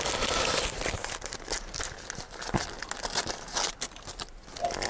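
Subway sandwich's paper wrapper crinkling and rustling as it is handled and opened by hand, in a run of irregular sharp crackles.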